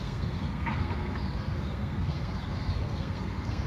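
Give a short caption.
Outdoor ambience: a steady low rumble with small birds chirping faintly and repeatedly over it.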